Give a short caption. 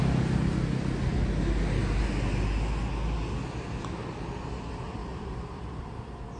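Steady low rumble of distant vehicles.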